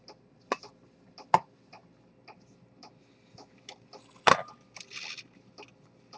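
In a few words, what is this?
pocket watch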